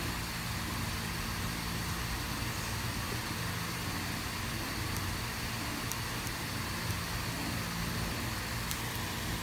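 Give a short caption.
A steady low mechanical hum with an even hiss over it, with a few faint ticks scattered through.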